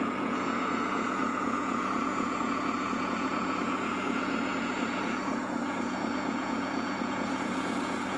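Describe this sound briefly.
Radio-controlled scale LiuGong wheel loader model working: a steady engine-like hum with a whine above it that rises and falls as the loader drives and raises its bucket.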